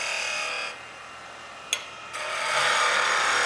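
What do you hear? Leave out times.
Skew chisel cutting a wooden tool handle spinning on a wood lathe.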